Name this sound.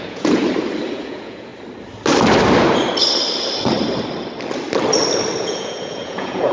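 squash ball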